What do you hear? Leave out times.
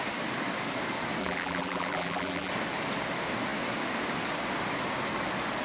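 Water of a small rocky stream running over stones, a steady rushing sound.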